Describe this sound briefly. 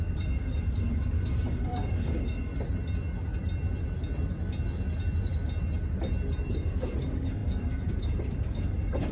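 Pere Marquette 1225 steam excursion train's cars rolling steadily: a continuous low rumble with scattered clicks of the wheels over the rail joints.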